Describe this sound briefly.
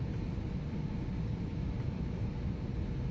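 Steady cabin noise of an Airbus A320neo on approach to landing: a low rumble of engines and airflow, with a faint steady hum over it.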